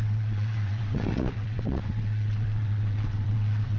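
Holden VY Commodore SS's LS1 V8 idling steadily and dead quiet, the front idler pulley noise having gone once the engine warmed up. A couple of brief louder noises come about a second in.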